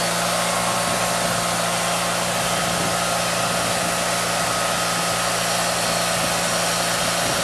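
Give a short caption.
Steady engine noise from a running portable band sawmill as its saw head travels along the log bed, together with a Takeuchi TL8 compact track loader's diesel engine running close by.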